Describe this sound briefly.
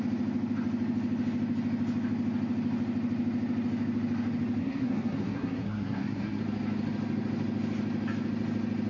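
Small diesel engine of a concrete mixer running steadily at a constant speed.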